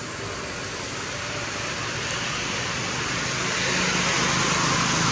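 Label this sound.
vehicle engine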